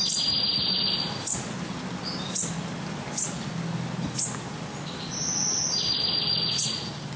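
Nature ambience of small birds giving short, high, falling chirps about once a second. There is a buzzy trill just after the start and another about five and a half seconds in.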